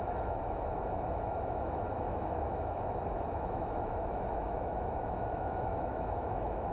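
Indoor vertical wind tunnel running: a steady, unbroken rush of air driven up through the flight chamber by its fans, with a faint high whine above it.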